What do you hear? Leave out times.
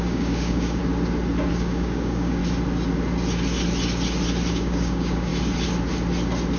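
Fine paintbrush rubbing and mixing paint on a palette tray.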